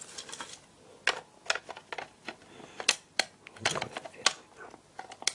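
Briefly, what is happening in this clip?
Irregular small clicks and taps of hard plastic: the break-glass element being fitted into an old Labcraft KAC break-glass fire alarm call point and pressed by a finger.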